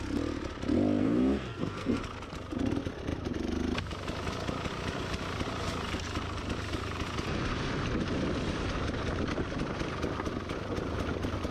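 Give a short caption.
Dirt bike engine revving hard as it is ridden.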